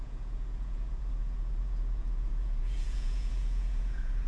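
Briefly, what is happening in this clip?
Truck's diesel engine idling, heard from inside the cab as a steady loud low hum.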